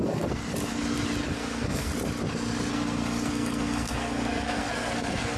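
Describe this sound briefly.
Portable engine-driven water pump running at a steady hum, pumping water out of a pond through a hose.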